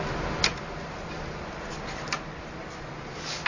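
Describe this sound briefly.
A cat batting at a string toy: irregular sharp clicks and knocks as the toy's plastic and bead pieces hit the wooden window perch and sill, over a steady low hum.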